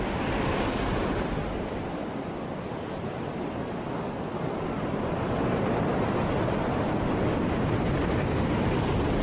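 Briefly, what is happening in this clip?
Rushing ocean surf: a steady wash of waves that slowly swells and eases, standing in for the sound of flood water.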